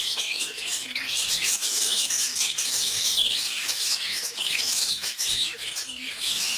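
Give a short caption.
Budgerigars chattering in a cage: a steady, busy stream of high chirps and warbles.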